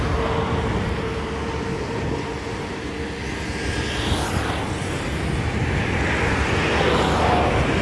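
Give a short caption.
Jet engines of a Boeing 777-300ER (GE90-115B turbofans) on approach with gear down, a broad rumbling rush that grows louder as the airliner comes closer.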